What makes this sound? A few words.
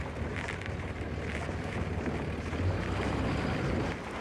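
vehicle engine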